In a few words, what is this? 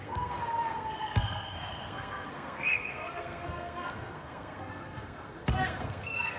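volleyball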